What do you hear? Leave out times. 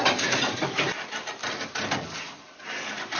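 Split kindling sticks knocking and clattering as they are handled, and a knife shaving thin curls off a stick of wood into a feather stick: repeated rasping, scraping strokes.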